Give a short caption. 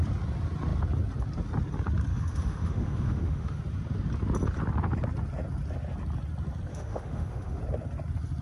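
Motorcycle riding along a rough dirt track, heard from on the bike: a steady low rumble of engine and road noise, with scattered short knocks and rattles from the bumps.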